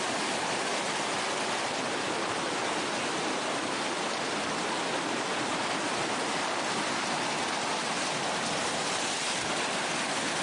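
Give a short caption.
Whitewater rapids rushing.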